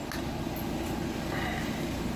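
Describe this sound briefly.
A handful of separate sharp metal clicks and clinks as a Winkhaus profile lock cylinder is taken out of a bench vise and handled, over a faint steady background hum.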